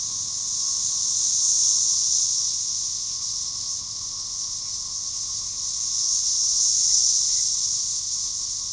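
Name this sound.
cicada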